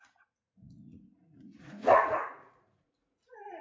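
Pet dog giving a few quiet low sounds, then one loud bark about two seconds in: the dog wanting to be let out.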